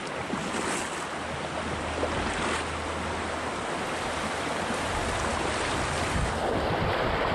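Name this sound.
river water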